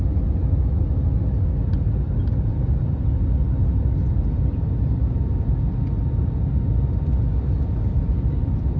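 Steady low rumble of airliner cabin noise in flight, engines and airflow, with a faint steady hum above it.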